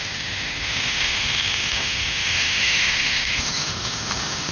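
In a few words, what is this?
frying meat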